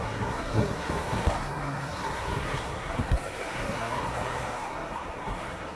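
Renault Duster SUV's engine working hard, its pitch shifting in steps, while the tyres spin and slide on loose sandy dirt with a steady hiss of sprayed grit and a few knocks.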